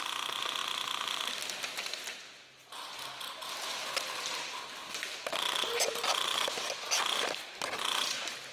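Airsoft rifle firing full-auto: one long rattling burst that stops about a second in, a lull with scattered clicks, then several short bursts from about five and a half to seven and a half seconds in.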